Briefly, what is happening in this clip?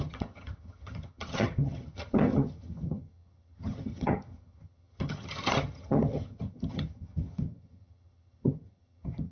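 A tarot deck being shuffled by hand: the cards slap and tap together in irregular knocks and short rustling runs.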